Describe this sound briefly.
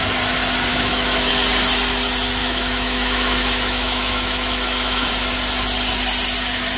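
Automatic plastic vial filling and capping machine running with a steady mechanical hum and whir.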